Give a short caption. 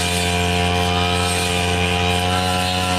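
Backpack brush cutter engine running steadily at high revs while it cuts tall wet grass.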